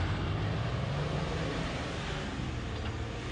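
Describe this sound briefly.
Jeep 4x4 engines working hard as they climb a steep, muddy slope.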